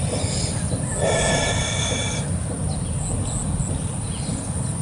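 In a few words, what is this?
wetland ambience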